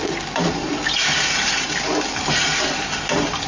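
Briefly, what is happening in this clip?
Wooden spatula stirring a thin tomato masala sauce in a pan, with a light sizzle underneath and a few sharp knocks of the spatula against the pan.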